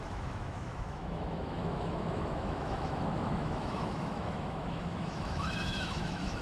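Spinning reel's drag buzzing steadily as a hooked fish pulls line off against the bent rod, with wind on the microphone.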